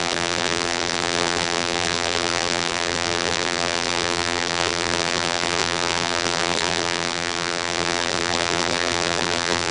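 Heavy downpour of rain mixed with small hail pelting the lawn and street: a steady, dense hiss that eases slightly about six and a half seconds in.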